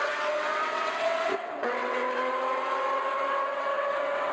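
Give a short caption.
Lamborghini Murciélago V12 running through a Fi Exhaust aftermarket system.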